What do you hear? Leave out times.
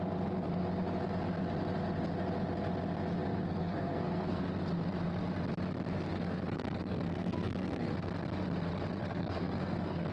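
Cessna Skymaster's propeller engine running steadily at taxi power, a loud, even engine note.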